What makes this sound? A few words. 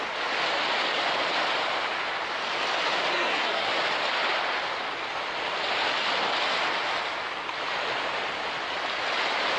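waves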